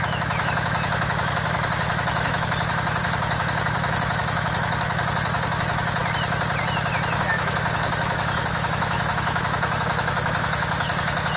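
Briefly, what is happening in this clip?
Miniature gasoline engine running steadily, driving a miniature water pump.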